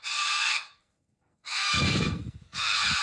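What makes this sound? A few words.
cockatoo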